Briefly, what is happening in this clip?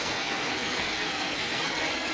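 Homemade band sawmill running steadily, its blade sawing through a large old teak log.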